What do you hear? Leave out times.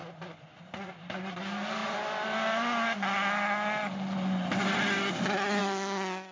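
Rally car engines on a gravel stage: one car is heard approaching and revving hard.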